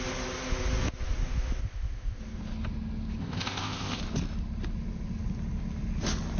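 A steady fan-like hiss cuts off sharply about a second in. It gives way to a low rumble and a steady hum, with a few light clicks and knocks.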